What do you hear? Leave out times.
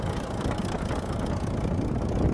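Engine of a 1955 Fordson County crawler tractor running steadily while the crawler drives along.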